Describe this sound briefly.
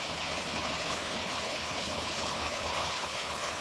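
Airbus A350-900's Rolls-Royce Trent XWB turbofan engines running at low taxi thrust as the airliner rolls past: a steady jet whine over a rush of engine noise.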